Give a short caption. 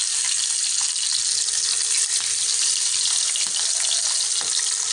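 Whole small catfish sizzling loudly in hot oil in a frying pan.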